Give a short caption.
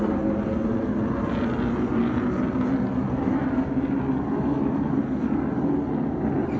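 Steady, unchanging rumble on the flight deck of an aircraft carrier under way, with no single event standing out.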